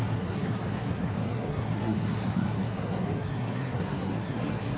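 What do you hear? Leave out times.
Steady low rumble of outdoor waterfront ambience, with wind buffeting the microphone.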